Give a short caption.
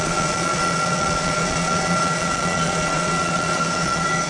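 Haas VF-6SS CNC machining center spindle running with a steady, high-pitched whine made of several held tones, its tool at an aluminium workpiece.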